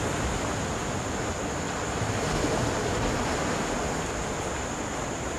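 Sea surf breaking and washing over black volcanic rocks at the shoreline, a steady rushing noise.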